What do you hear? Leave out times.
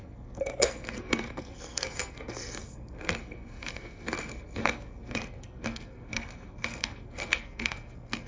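Close-miked biting and chewing of tanghulu, candied tomatoes and grapes. The hard, glassy sugar shell cracks and crunches between the teeth in a rapid run of sharp crackles over the juicy fruit.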